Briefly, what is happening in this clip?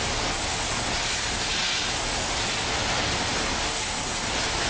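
A row of vertical form fill seal packaging machines running together on a snack line: a steady dense mechanical din.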